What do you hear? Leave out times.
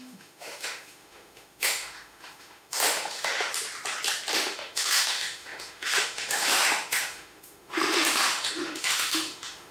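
A young monkey crunching cracker-coated peanuts.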